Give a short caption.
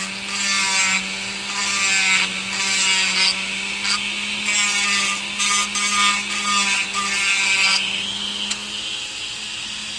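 Corded Dremel rotary tool running a barrel sanding drum, grinding a plastic model car body's wheel arch down even with resin flares.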